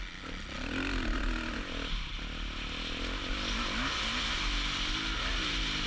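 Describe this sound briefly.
Kawasaki KX450F four-stroke single-cylinder motocross engine heard close up under hard riding, revving up and dropping back again and again as it accelerates and shifts between sections of the track.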